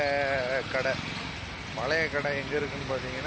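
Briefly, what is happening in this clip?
A man talking over a steady low hum of street traffic.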